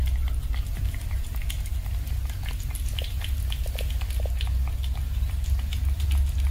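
A cat chewing food: faint, quick, irregular clicks of its teeth on the food.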